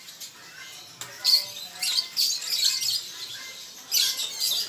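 Caged birds squawking and chirping in shrill, scratchy bursts about a second long, three times.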